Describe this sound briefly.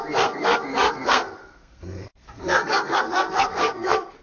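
Dog barking in four quick, evenly timed runs of about eight barks each, with short pauses between the runs.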